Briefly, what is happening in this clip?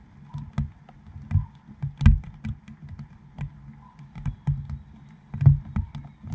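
Raindrops striking the plastic dome housing of a GoPro Hero7.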